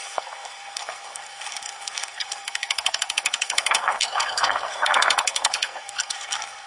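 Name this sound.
impact driver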